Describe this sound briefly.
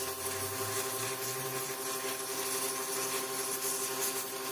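Pressure washer running, a steady motor whine under the hiss of the water jet spraying a starter motor's field coil assembly.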